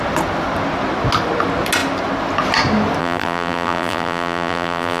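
Hands handling food, a cabbage-leaf wrap of instant noodles and fried cheese balls, giving about five sharp, short clicks and crackles spread over a few seconds, the loudest a little past the middle, over a steady hiss.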